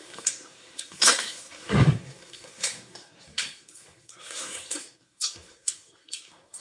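Mouth sounds of someone eating steamed clams: wet slurps and chewing as the meat is sucked from the shells, with a few short sharp slurps, the loudest near the end.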